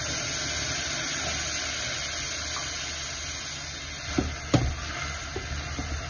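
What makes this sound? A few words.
frying food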